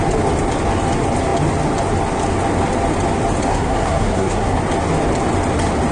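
Steady rainfall: an even hiss of rain with many sharp drip and splash ticks scattered through it.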